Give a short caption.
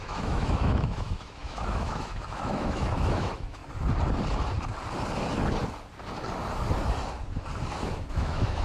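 Skis scraping and swishing through snow on a downhill run, mixed with wind rushing over the microphone.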